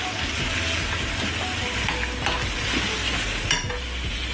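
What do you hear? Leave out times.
Shrimp sizzling in melted butter and oil in a frying pan, stirred with a metal spoon that clicks against the pan now and then.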